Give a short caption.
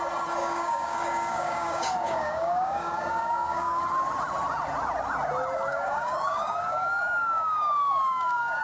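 Emergency vehicle sirens.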